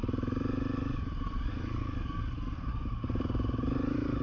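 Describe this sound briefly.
Honda CRF250L's single-cylinder four-stroke engine running under way.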